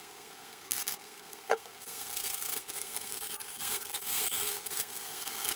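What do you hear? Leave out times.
MIG welder stitch-welding a steel repair panel on: a few short crackling bursts.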